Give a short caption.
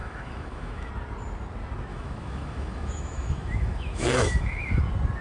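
Small birds chirping in short scattered calls over a steady low rumble.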